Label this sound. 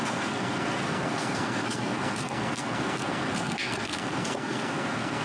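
knife cutting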